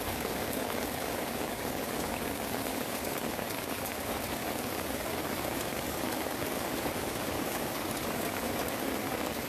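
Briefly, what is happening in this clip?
Steady rain falling on wet, stony ground.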